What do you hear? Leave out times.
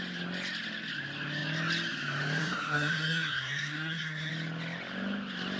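A car drifting, its tires squealing steadily while the engine is held at high revs that rise and fall.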